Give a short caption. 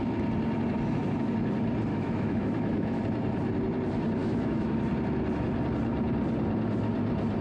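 Mercedes-Benz Unimog 1300 L truck driving, its diesel engine running steadily under the general rattle and noise of the vehicle, with a faint steady whine.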